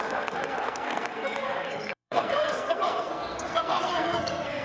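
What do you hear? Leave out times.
Live game sound in a gymnasium: a basketball bouncing on the hardwood court amid shouting from players and spectators, all echoing in the hall.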